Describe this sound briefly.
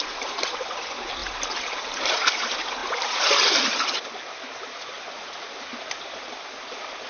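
Shallow stream water running steadily.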